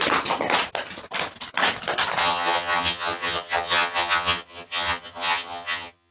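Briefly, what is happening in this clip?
A class of young children imitating a rainstorm with their hands.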